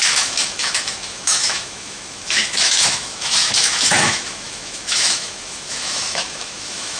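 A metal podiatry hand instrument working at a toenail, making short, irregular scratchy clicks with a few longer scrapes.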